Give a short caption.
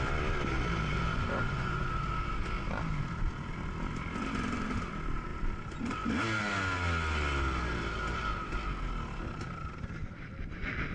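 KTM 250 dirt bike engine being ridden, its pitch rising and falling with the throttle.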